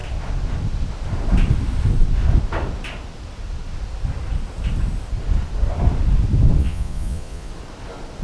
Sasino, along Chelst stream - containers
an abandoned, wrecked cargo container standing on the field. bent pieces of its body groaning in the wind. the whole structure overloaded by the gusts of wind tightens and weeps.
Poland